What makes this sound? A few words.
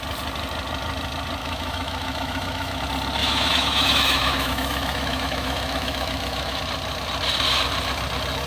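tractor engine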